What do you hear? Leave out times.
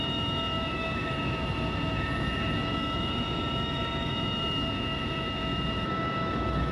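CH-53E Super Stallion helicopter in flight, heard from inside the cabin: a steady high turbine whine from its three turboshaft engines over a dense rotor and gearbox rumble.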